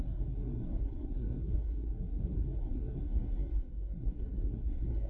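Steady, loud rumble of a jet airliner's engines and airflow, with faint steady whining tones above it and a brief dip in level about four seconds in.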